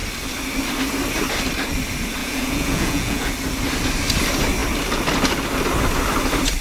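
Mountain bike rolling fast down a dirt trail: tyre rumble and the bike rattling over bumps, under a steady buzz, with a few sharp knocks near the end.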